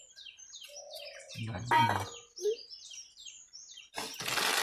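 Small birds chirping over and over in short, quick, downward-sliding chirps, about three a second. A single loud, brief sound comes about two seconds in, and there is a second of rustling noise near the end.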